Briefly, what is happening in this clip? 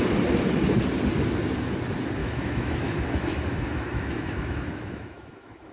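Irish Rail 2800 class diesel multiple unit passing close by over the switches: diesel engine hum and wheel and rail noise build to a peak as the bogies go past.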